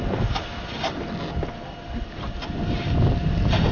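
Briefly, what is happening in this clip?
Wind noise rumbling on the microphone aboard a fishing boat.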